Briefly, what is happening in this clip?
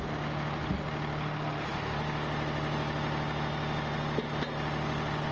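Engine of a Wood-Mizer LT40 hydraulic band sawmill running steadily, a low, even hum.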